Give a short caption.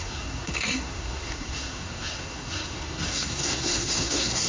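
A small steel wire brush scrubbing rust off a heavy iron hammer head in fast, even back-and-forth strokes.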